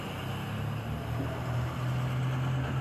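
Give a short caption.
Road traffic.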